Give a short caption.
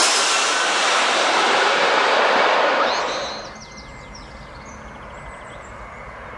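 An easyJet Airbus A319 on final approach passes low overhead: its jet engine noise swells to loud with a high whine falling in pitch.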